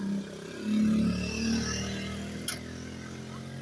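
Motorcycle engine running close by, getting louder about a second in and then slowly fading as the bike passes and slows.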